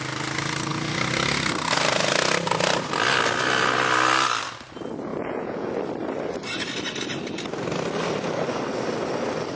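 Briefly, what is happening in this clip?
A dirt bike engine revving hard, its pitch climbing.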